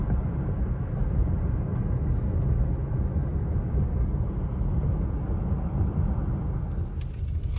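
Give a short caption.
Steady low rumble of a car driving along a road, tyre and engine noise heard from inside the cabin.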